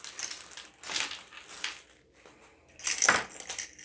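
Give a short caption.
A clear plastic bag crinkling as a heap of metal costume jewelry is tipped out and spread by hand, the pieces clinking and jangling against each other.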